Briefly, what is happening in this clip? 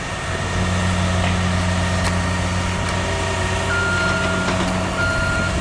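Hitachi Zaxis 170W wheeled excavator's diesel engine running, strengthening and easing several times as it works the grab.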